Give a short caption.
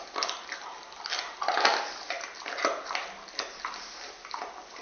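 A dog gnawing and chewing on a bone: irregular crunching, cracking and scraping clicks at an uneven pace.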